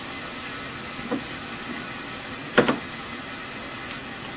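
Slices of beef sizzling steadily on a hot grill plate, with a brief sharp knock about two and a half seconds in.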